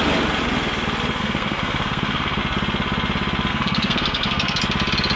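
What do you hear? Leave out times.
Woodland Mills HM122 bandsaw mill sawing through a jack pine log: its gasoline engine and blade running under load, loud and steady.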